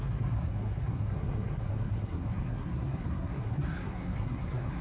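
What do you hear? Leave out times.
Steady low drone of diesel engines, a tractor towing a truck through snow, heard from inside the truck's cab.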